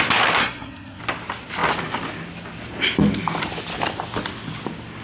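Paper rustling as a sheet of writing paper is turned over and laid flat, with a few shorter rustles and one soft knock about three seconds in.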